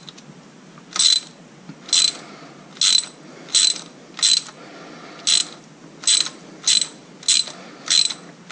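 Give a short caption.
Ratchet wrench clicking as it is swung back and forth to back out the coolant bleeder screw on the engine.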